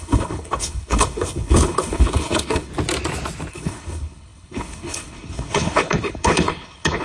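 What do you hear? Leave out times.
Socket on a long extension working the 8 mm bolts out of the plastic engine cover on a 6.7L Cummins turbo diesel: scattered metal clicks, taps and knocks, busier and louder in the later part.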